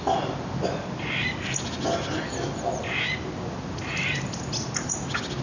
Beselich Niedertiefenbach - backyard, morning ambience
quiet morning, birds, sounds from inside
(Sony PCM D50)